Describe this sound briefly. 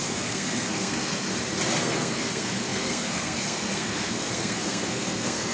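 Industrial nut-frying machine running, a steady hiss and hum.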